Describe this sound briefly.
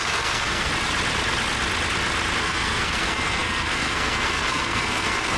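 Vintage tractor diesel engine running steadily under load while pulling a plough: a small Fordson Dexta.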